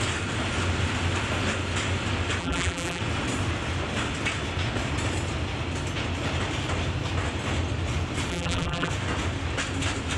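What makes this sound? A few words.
freight train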